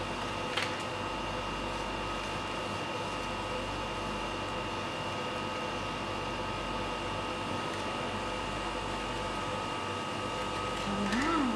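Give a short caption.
Steady background hum with several fixed tones, like a fan or air conditioner running, at an even level throughout.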